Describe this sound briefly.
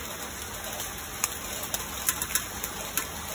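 Steady rain falling on tree leaves, with scattered sharp ticks of single drops landing close by.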